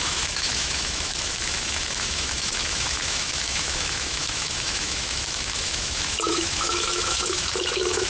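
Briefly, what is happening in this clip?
Liquid being poured steadily into a vessel.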